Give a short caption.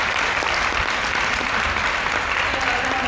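Audience applauding.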